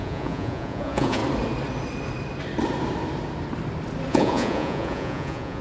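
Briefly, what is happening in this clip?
Tennis ball struck by rackets in a rally.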